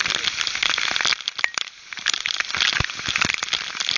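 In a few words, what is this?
water spray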